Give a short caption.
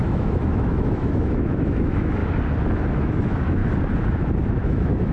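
Steady wind noise on the microphone over the low, even rumble of a moving vehicle.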